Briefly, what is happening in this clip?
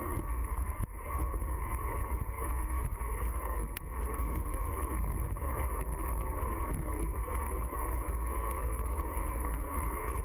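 Wind buffeting a bike-mounted GoPro's microphone while riding a road bike at speed: a loud, steady, low rumble with no breaks.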